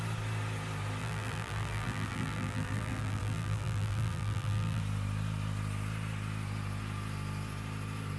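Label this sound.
motorcycle engine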